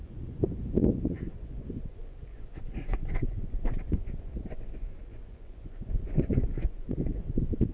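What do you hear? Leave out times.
Wind rumbling on the microphone in uneven gusts at sea, with scattered knocks and rustles from the camera being handled on a kayak.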